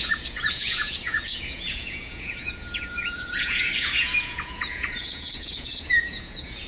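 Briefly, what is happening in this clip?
Several songbirds singing and chirping.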